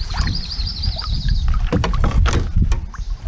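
Canoe being paddled: water splashing and dripping off the paddles, with scattered knocks against the aluminium hull. A high, wavering birdsong trill sounds for about the first second and a half.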